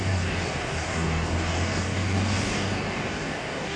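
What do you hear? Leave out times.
Twin-turbine Eurocopter EC135 medevac helicopter running on a rooftop helipad with its rotor turning, a steady drone.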